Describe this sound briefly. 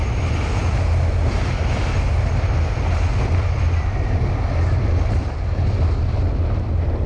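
A vehicle driving: a steady, loud low rumble with a continuous hiss above it, unbroken throughout.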